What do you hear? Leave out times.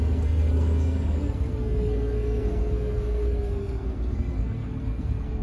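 Alexander Dennis Enviro300 single-deck bus's diesel engine heard from inside the passenger saloon, running at very high revs under acceleration.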